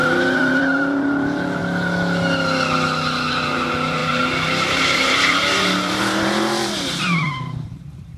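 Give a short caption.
Car burnout: the engine rumbles at idle.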